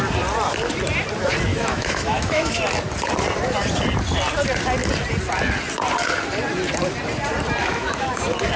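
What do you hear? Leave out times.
Pickleball play: sharp pops of paddles striking the hollow plastic ball, and the ball bouncing on the hard court, coming at irregular intervals, with voices chattering in the background.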